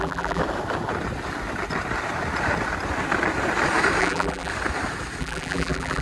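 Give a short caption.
Skis hissing and scraping over packed snow while wind rushes over the microphone during a downhill run.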